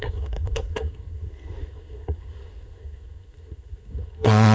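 Low rumbling handling noise from the phone's microphone with a single sharp tap, then near the end a very loud, steady low buzz that lasts just under a second and cuts off abruptly.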